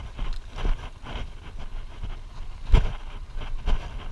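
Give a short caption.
Trek mountain bike rolling fast over a rough dirt trail: a steady low rumble of tyres on dirt.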